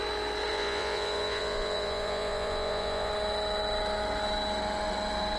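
Radio-controlled scale helicopter in flight: its motor and rotors give a steady whine that holds one pitch throughout.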